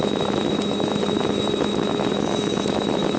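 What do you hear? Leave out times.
Small helicopter in cruise: the steady cabin drone of engine and rotor, with a low hum and a thin high whine held level, and a few faint clicks.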